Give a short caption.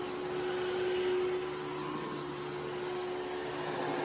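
Hoover U5117-900 upright vacuum cleaner, with an Elite-style motor and brush roll, running steadily as it is pushed over the floor, with a little rubbing that comes from its brush plate being in poor shape.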